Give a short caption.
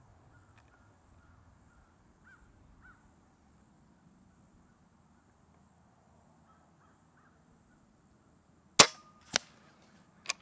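A single shot from a Hatsan Flash Pup .22 PCP air rifle, its report damped by the baffled, shrouded moderator.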